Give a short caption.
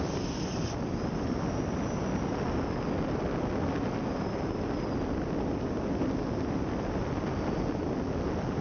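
2000 hp gas-turbine river-racing jet boat, a 23-foot Outlaw Eagle hull, running flat out, heard from inside its open cockpit. The turbine, the jet and the rushing water make a loud, steady, unbroken roar.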